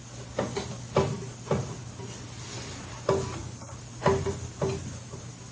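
A loose blade on a Snapper 21-inch walk-behind mower clunking as it is rocked by hand, about seven irregular metallic knocks, some with a short ring. The play is in the blade mounting and not a connecting-rod knock: the blade is a little loose.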